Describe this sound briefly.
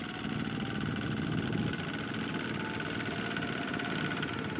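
Single-cylinder diesel engine of a Kubota two-wheel walk-behind tractor running under load as it pulls a riding trailer across a harvested rice field.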